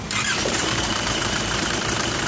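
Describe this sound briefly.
Isuzu 4JA1 four-cylinder diesel engine idling with a steady clatter while it warms up to test the coolant after a cylinder head replacement.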